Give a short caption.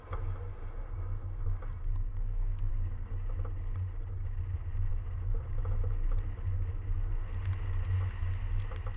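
A BMW 335d drives on packed snow, heard from a camera mounted outside on the car's side. There is a heavy, steady low rumble of wind buffeting and road noise over a hiss of tyres on snow.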